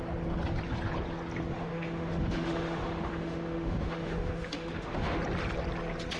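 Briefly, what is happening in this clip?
A canoe being paddled on a lake, with wind buffeting the microphone, water sloshing and occasional short splashes or knocks from the paddle. A steady low hum runs underneath the whole time.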